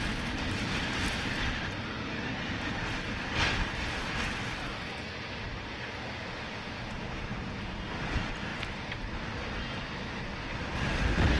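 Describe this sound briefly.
Heavy rain and wind of a severe thunderstorm.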